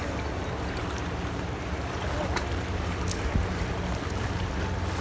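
Small lake waves lapping against a concrete seawall over a steady low hum, with a couple of faint ticks about two and a half seconds in.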